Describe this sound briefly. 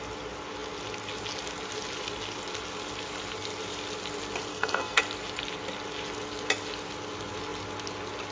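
Sliced potatoes sizzling as they fry in a pan, stirred with a metal spoon that clicks sharply against the pan a few times.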